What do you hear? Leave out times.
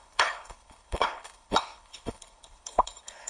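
A silicone spatula stirring cookie dough in a stainless steel mixing bowl.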